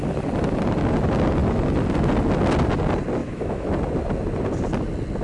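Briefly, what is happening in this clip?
Wind buffeting the microphone of a camera on a moving electric bicycle, over the rumble of tyres on asphalt.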